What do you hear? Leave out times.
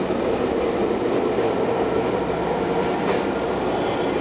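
Chichibu Railway 7000 series (ex-Tokyu 8500 series) electric train pulling away from a station, its traction motor whine rising steadily in pitch as it gathers speed. The cars roll close past with a steady rail rumble, and the whine fades as the train draws away.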